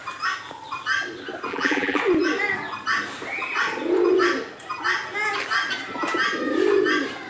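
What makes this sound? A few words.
pigeon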